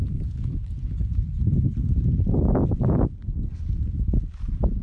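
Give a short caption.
Wind buffeting the microphone in a loud, uneven rumble, with footsteps crunching on dry dirt ground.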